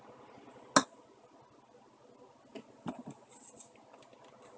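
Small PVC pipe pieces and fittings handled and pushed together: one sharp plastic click about a second in, then a few softer knocks and taps near the middle.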